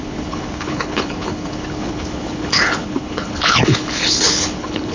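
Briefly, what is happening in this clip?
People eating with their hands.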